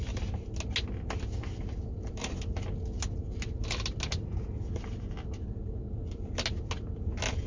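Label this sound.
snack bag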